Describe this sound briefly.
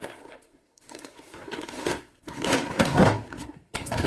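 A woven plastic sack rustling and crinkling in irregular bursts as a small mitre saw is pulled out of it.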